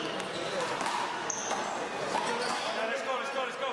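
Small rubber handball being struck by hand and rebounding off the wall and floor during a one-wall handball rally: several sharp smacks spread through the few seconds, over men's voices talking.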